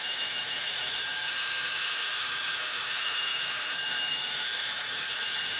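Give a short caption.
Bridgeport-type vertical milling machine running, its chamfering tool cutting the edges of a steel angle plate: a steady, high-pitched machine whine with a few tones shifting now and then.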